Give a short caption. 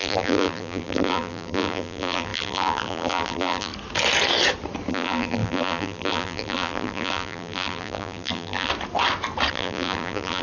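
Close-miked eating sounds.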